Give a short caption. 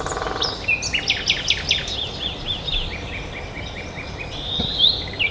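Great spotted woodpecker drumming on a dead tree trunk.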